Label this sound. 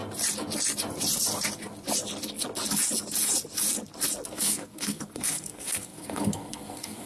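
calf suckling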